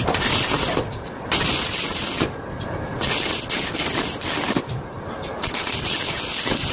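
Electric arc welding on steel tubing: the arc crackles and hisses in four bursts of about a second each, with short pauses between them as the welds are laid in short runs.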